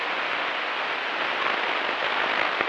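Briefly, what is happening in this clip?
Steady, even hiss of a Cessna 172 Skyhawk's engine and airflow noise in flight, heard through the aircraft's headset intercom feed, which cuts off the deep engine drone.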